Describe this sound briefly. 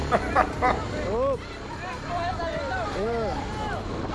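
Motorcycle engine idling with a steady low rumble.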